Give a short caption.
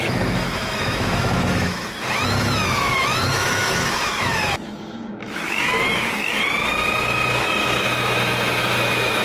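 Electric drill spinning a wire cup brush against walnut wood.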